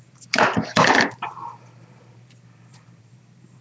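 Scissors snipping through a thin chipboard embellishment: two sharp cuts close together about a second in.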